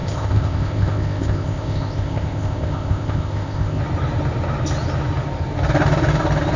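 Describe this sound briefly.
KAI diesel-electric locomotive pulling a local passenger train away from the station.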